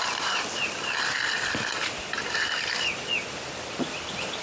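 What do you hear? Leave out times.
Garden rake scraping and dragging crushed granite over a gravel base in repeated short strokes, with birds chirping in the background.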